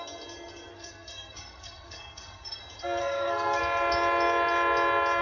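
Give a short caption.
Commuter train locomotive's air horn sounding a chord in separate blasts.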